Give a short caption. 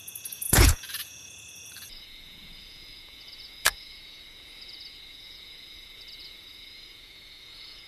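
Steady high-pitched chorus of night insects.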